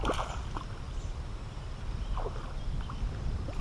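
A hooked largemouth bass splashing at the surface beside a kayak as it is reeled in: three short splashes, the last and loudest near the end, over a low steady rumble.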